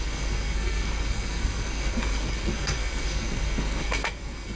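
Light clicks from a Scheppach DP40 drill press chuck being gripped and rocked by hand, over a steady low hum; a quick double click about three and a half seconds in. The chuck has sideways play.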